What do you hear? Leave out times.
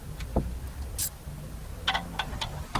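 Ratchet wrench clicking in short, uneven runs as a 7 mm socket loosens a rear brake caliper guide-pin bolt.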